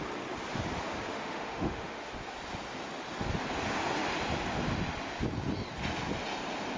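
Small waves breaking and washing on a sandy beach, with wind buffeting the microphone in uneven gusts.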